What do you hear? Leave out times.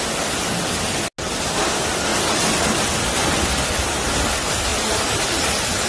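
Sea waves washing and breaking over a rocky shore: a steady rushing surf.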